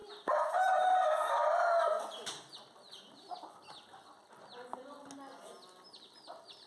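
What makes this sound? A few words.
chickens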